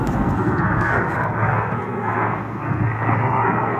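Steady hum of a military helicopter's engine and rotor, running continuously with a rushing noise over it.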